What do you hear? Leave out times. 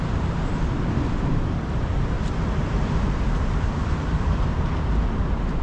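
Steady rumble of city road traffic, with a few faint ticks.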